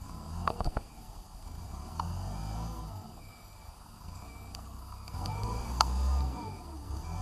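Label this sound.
excavator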